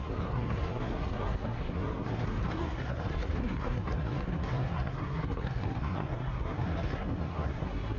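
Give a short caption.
2012 Fiat 500 Abarth's turbocharged 1.4-litre four-cylinder engine driving on the road, its note rising and falling several times, under wind buffeting and tyre noise from a microphone mounted low beside the front wheel.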